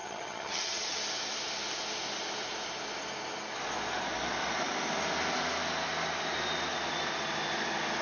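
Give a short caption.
Diesel engines of a Class 158 diesel multiple unit running at the platform.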